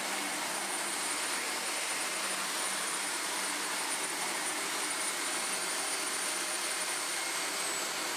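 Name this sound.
vacuum cleaner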